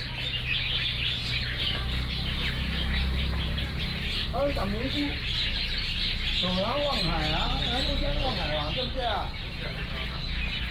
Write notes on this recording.
Birds singing, Binaural recordings, Sony PCM D100+ Soundman OKM II